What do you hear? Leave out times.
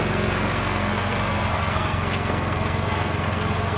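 Fishing boat's engine running steadily.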